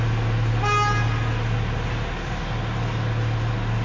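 A short vehicle horn toot about a second in, lasting about half a second, over a steady low engine hum heard from inside a car on a ferry's enclosed vehicle deck.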